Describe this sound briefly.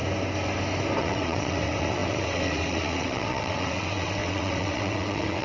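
JCB crawler excavator's diesel engine running steadily, with a hydraulic whine that shifts slightly in pitch as the machine digs and swings its boom.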